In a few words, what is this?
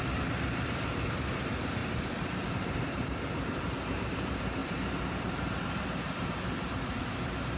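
locomotive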